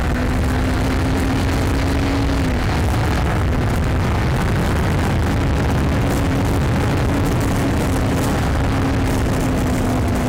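A 2021 Kawasaki Ninja 400's parallel-twin engine running at a steady cruise under way, heard from the rider's seat over a heavy low rumble of wind and road noise. The engine's note holds one steady pitch, fades about three seconds in and comes back about five and a half seconds in.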